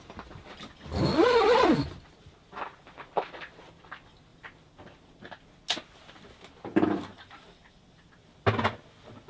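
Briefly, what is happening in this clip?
Small clicks and rustles of fishing tackle being handled, a reel and lure worked in the hands.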